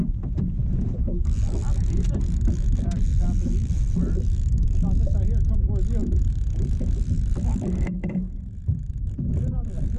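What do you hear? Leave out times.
Wind buffeting the microphone aboard a small aluminium fishing boat on choppy water: a loud, uneven low rumble that runs on with brief lulls.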